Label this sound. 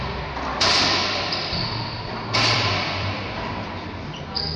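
racquetball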